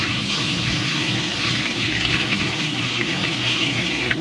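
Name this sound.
frying oil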